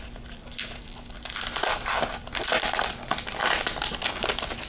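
Wax-paper wrapper of a 1992-93 Topps basketball pack crinkling and tearing as it is peeled open by hand, in several irregular crackles, the loudest a little after the middle.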